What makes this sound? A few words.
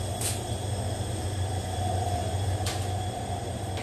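hum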